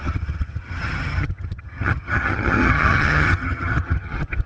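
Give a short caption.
Motocross bike engine revving up and down as it is ridden hard round a dirt track, heard from a helmet-mounted camera with heavy wind buffeting on the microphone.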